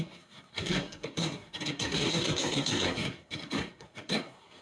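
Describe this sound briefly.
Hand drywall jab saw sawing back and forth through 5/8-inch drywall, a rasping cut in quick strokes. It comes in two bouts with a lull between.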